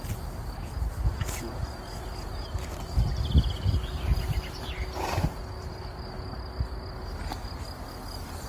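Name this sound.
horse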